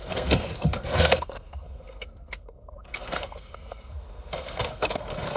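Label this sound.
shopping bags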